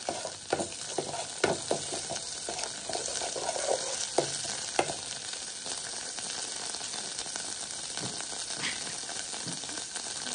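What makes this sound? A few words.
frying food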